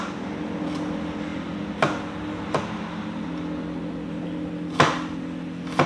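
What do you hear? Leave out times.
Cleaver chopping garlic on a plastic cutting board: about a dozen sharp, irregularly spaced knocks, over steady low tones.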